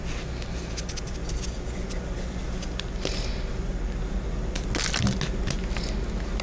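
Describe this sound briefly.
A hand digging and squeezing through crushed gym chalk powder, with soft crunches and crackles.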